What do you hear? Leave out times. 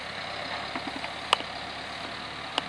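John Deere 6320 tractor's diesel engine working steadily as it pulls a Kverneland four-furrow plough, with several sharp clicks.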